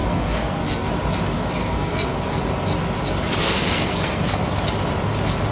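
Steady household background noise with faint, scattered light clicks and scrapes, and a low hum that grows louder near the end.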